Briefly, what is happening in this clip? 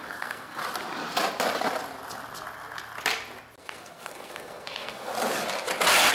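Skateboard wheels rolling and carving around an empty concrete swimming pool.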